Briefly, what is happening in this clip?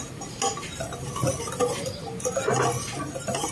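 Wire whisk stirring thin puto batter in a ceramic bowl: faint, irregular light clinks and ticks of the wires against the bowl.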